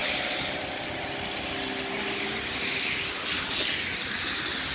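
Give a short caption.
A subway train moving through an underground station, its motors whining with shifting pitch.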